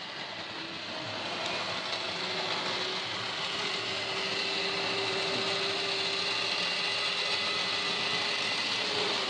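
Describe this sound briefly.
Hornby model train running on the layout's track: the locomotive's small electric motor whirs and the wheels rattle on the rails.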